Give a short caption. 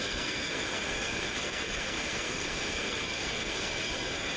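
Steady rush of water pouring over a low weir and churning through the foaming river below it.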